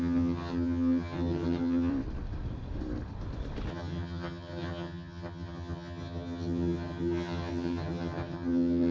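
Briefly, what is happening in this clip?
KTM 300 XC two-stroke dirt bike engine racing around a motocross track, its pitch rising and falling over and over as the throttle is opened and chopped through the corners and jumps, over a steady low rush of wind and track noise.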